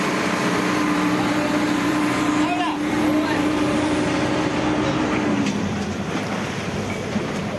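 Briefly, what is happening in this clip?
Excavator's diesel engine running at a steady note, over the rush of water in the canal.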